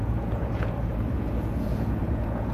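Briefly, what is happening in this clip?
Steady low outdoor rumble of distant road traffic.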